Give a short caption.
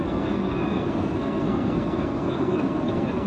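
Steady rumble of road and wind noise from a vehicle driving along a paved road.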